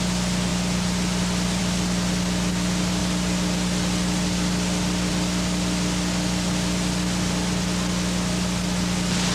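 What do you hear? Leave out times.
Steady hiss with a constant low hum beneath it, at an even loudness: noise on a videotape's audio track with no programme sound on it.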